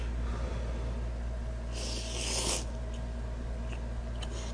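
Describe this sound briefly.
A man slurping noodles from a bowl of jjamppong.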